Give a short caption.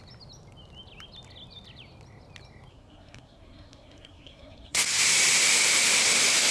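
Pressure washer spraying water onto the car, a loud steady hiss.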